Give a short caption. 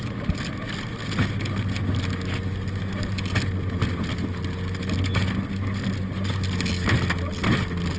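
Snowmobile engine running steadily while the towed wooden sled it pulls clatters and bangs over bumps in the snow, with frequent sharp knocks standing out above the engine.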